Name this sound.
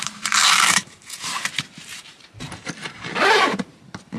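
handling noise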